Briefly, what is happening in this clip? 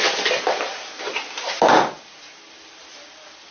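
Lace-up shoes being pulled off a person's feet: a run of rustling and scuffing.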